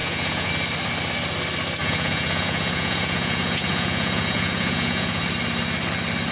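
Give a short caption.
Sawmill's vertical saw running steadily while a plank is fed through it and ripped lengthwise: an even mechanical drone with a high whine over it.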